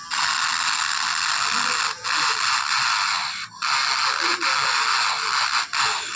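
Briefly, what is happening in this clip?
Battery-powered engraving pen grinding its bit against a glass sheet as it etches lines.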